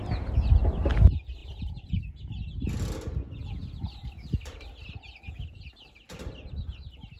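A flock of young chicks cheeping: many short, high peeps overlapping. There is a brief rustle about two and a half seconds in.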